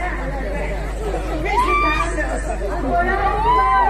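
Voices of stage performers talking and calling out through a microphone and PA, with two drawn-out rising-and-falling calls, over a steady low hum.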